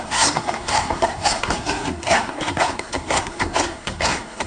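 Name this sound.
hand plane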